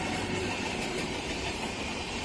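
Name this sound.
passenger train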